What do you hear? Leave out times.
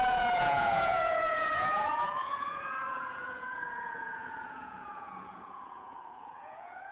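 Fire truck siren wailing, its pitch sweeping slowly up and down, as the truck races past. It grows loudest.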